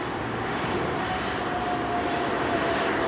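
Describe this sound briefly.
Boeing 777-300ER's GE90 jet engines: a falling whine as the airliner slows on the runway after landing.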